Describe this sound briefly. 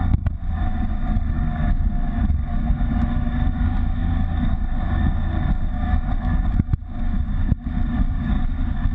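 BMW K75 motorcycle's three-cylinder engine running steadily under way, mixed with wind and road noise, heard from a camera on the windshield.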